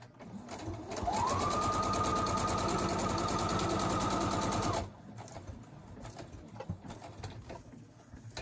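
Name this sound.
sewing machine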